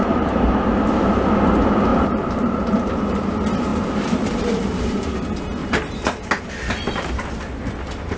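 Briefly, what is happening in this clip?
Electric tram running along street track, heard from inside the driver's cab.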